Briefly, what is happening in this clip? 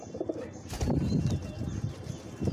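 Pigeons' wings flapping close by in two loud bursts.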